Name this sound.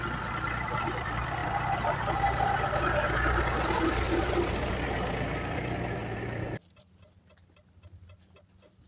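tractor engine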